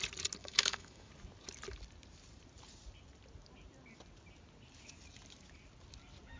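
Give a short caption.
Splashing and rustling in several short bursts.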